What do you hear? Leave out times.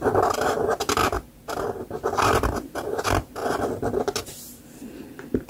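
Felt-tip marker writing cursive letters on paper.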